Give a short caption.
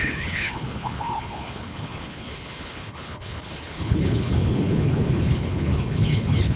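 Rainforest thunderstorm ambience.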